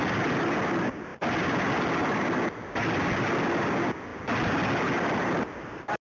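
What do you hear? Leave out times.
A 200 kJ CNC hydraulic die forging hammer striking a hot turbine-blade forging.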